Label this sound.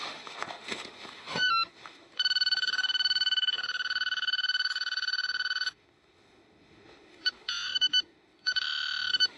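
pinpointer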